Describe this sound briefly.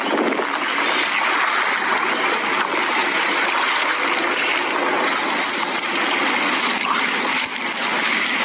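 Steady rush of heavy rain and flooding water: an even, unbroken hiss with no let-up.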